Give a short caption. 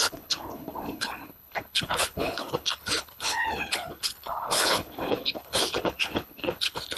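Close-miked chewing of fried tofu and braised chicken feet: many short mouth clicks and smacks.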